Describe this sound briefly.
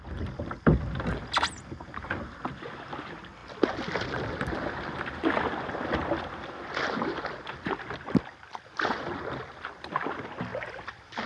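Kayak paddle strokes splashing and dripping in slow, calm river water, coming at an irregular pace.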